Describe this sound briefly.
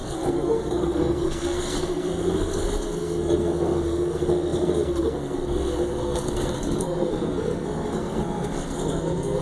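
2009 Orion VII transit bus heard from inside the cabin while under way: engine and drivetrain running with a low rumble and a steady whine whose pitch wavers a little as the bus speeds up and slows.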